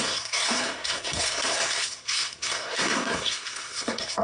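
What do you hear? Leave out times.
A spatula stirring a thick mix of cubed turkey, bacon, onion and mayonnaise in a glass mixing bowl: faint repeated scrapes and light knocks against the bowl.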